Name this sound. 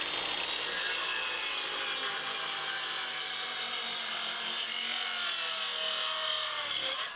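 circular saw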